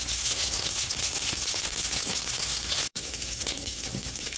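Bread soaked in red chile sauce frying in a pan, a steady crackle, mixed with the crinkling of a plastic food-prep glove being pulled off. The sound drops out for an instant about three seconds in.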